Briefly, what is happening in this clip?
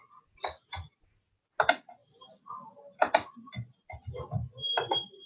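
Irregularly spaced sharp clicks and soft thumps close to the microphone.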